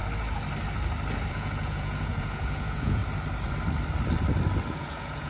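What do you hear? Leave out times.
Heavy diesel engine running steadily.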